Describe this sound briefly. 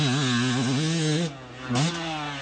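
2020 Yamaha YZ250's single-cylinder two-stroke engine revving hard under repeated throttle bursts, its pitch climbing and falling over and over as the rider works the throttle and gears.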